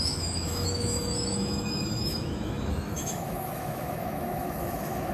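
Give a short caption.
DART Kinki Sharyo light rail car moving past on street track.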